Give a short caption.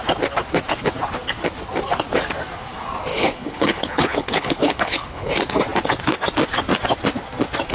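Close-miked chewing of beef tripe and crunchy gongcai stems in spicy hotpot broth.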